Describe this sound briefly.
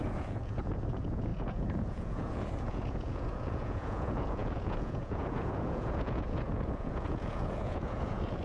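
Wind buffeting the microphone at downhill longboarding speed, over the steady rumble of longboard wheels rolling on rough asphalt.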